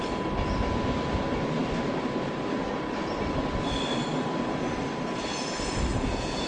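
Passenger train rolling along curving tracks with a steady rumble. High-pitched wheel squeal from the rails comes in about halfway through and again near the end.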